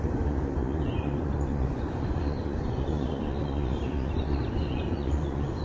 Soundscapes > Nature
Birds singing with distant jets and quiet air.